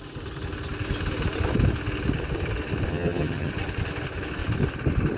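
Construction-site background noise: a steady, engine-like rumble with a hiss over it.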